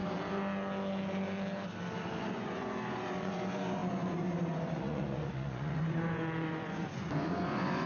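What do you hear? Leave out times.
Historic racing cars passing one after another, their engines revving hard. Each engine note rises in pitch as the car accelerates out of the corner, breaking off and climbing again at each gear change.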